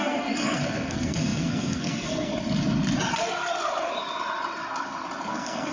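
Echoing sports-hall sound of an indoor futsal game: scattered sharp knocks of the ball being kicked and distant voices of players calling out, over a low rumble that drops away about three and a half seconds in.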